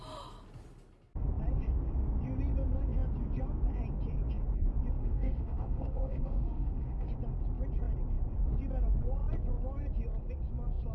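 A brief gasp, then an abrupt cut to the steady low rumble of road and engine noise inside a moving car, with voices talking indistinctly over it.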